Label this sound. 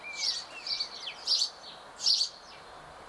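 songbird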